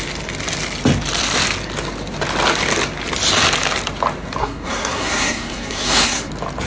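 Thin plastic shopping bags rustling and crinkling as they are handled and pulled open, with two sharp knocks, one under a second in and a louder one about three seconds in.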